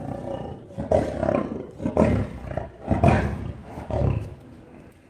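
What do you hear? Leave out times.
Lion roaring.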